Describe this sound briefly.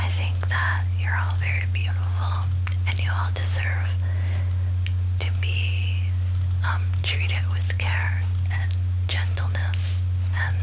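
A woman whispering soft, breathy words close to the microphone, with a steady low hum underneath.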